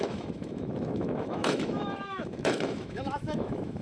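Three sharp gunshots about a second apart, fired during a live-fire obstacle drill, over a steady rumble of outdoor noise.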